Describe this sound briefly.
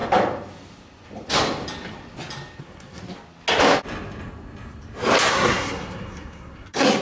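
Metal deck panels and fittings of a livestock trailer's folding deck being worked by hand: a series of clanks and bangs.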